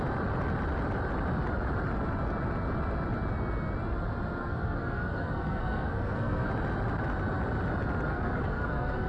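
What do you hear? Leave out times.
Small RC plane's electric motor and propeller whining steadily over wind rush, picked up by a camera on board in flight.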